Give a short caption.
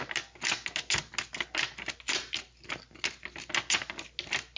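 Typing on a computer keyboard: a fast, irregular run of key clicks.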